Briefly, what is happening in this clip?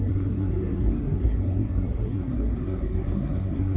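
Car driving on a paved road, heard from inside the cabin.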